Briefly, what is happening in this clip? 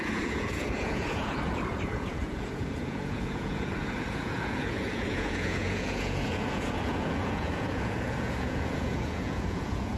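Street traffic.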